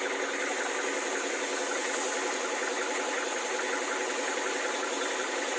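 A vehicle engine idling steadily, with a fast even rumble of firing pulses.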